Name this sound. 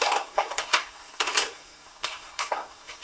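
die-cutting machine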